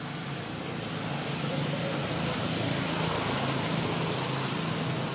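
A motor vehicle's engine running with a steady low hum, getting louder about one and a half seconds in.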